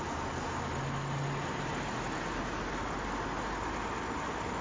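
Steady, even motor-vehicle hum with no distinct events.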